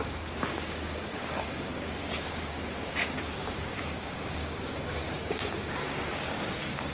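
A steady insect chorus, an even high-pitched hiss, with a low hum underneath and a few faint clicks.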